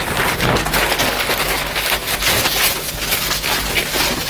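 Packaging being handled: a run of irregular soft crackles and rustles.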